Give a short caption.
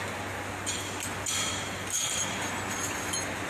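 Injection moulding machine running with a steady low hum.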